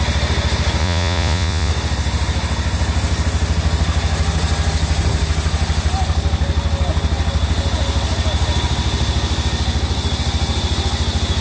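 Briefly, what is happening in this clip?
Large band sawmill running steadily, its blade cutting lengthwise through a teak log.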